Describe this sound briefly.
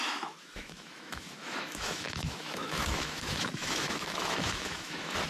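Footsteps and branches crackling and swishing as a hiker with a heavy pack pushes through dense spruce brush, with heavy breathing and grunts from the effort.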